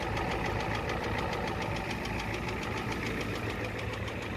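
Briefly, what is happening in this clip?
1988 Ford F-250's 7.3L IDI V8 diesel engine running at a steady speed with a rhythmic knock, the engine knocking the owner is chasing alongside a leaking high-pressure fuel line.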